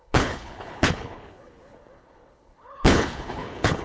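Homemade fireworks cake firing comets and small can shells: four sharp bangs in two pairs, the first pair just after the start and the second about three seconds in, the first bang of each pair the loudest.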